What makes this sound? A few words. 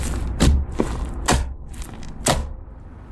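slime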